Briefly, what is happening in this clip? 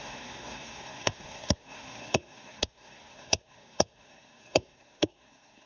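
Hammer striking a chisel set on a large stone ammonite nodule to split it open.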